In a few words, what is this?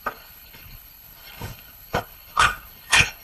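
wood striking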